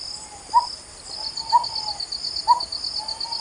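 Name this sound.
bird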